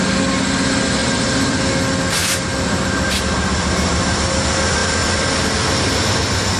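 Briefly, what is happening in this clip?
Amtrak passenger train rolling by close, with steady wheel and rail noise.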